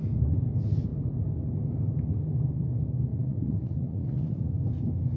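Car engine and tyres heard from inside the cabin while driving slowly: a steady low rumble.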